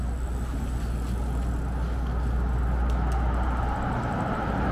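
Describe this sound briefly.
City street traffic: motor vehicles running past, with a steady low rumble throughout.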